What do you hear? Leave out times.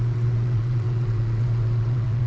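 A loud, steady low hum, like an engine running, with faint steady higher tones over it and a few soft clicks.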